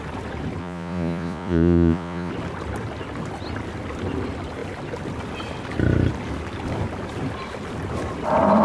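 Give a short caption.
African buffalo grunting.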